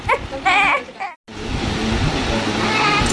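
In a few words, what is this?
baby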